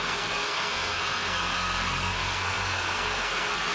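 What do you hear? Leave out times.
Power drill fitted with a round sanding disc, running steadily as it sands the edge of a hole cut in a wall panel.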